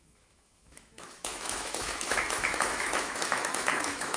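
Audience applauding, starting about one and a half seconds in after a short quiet.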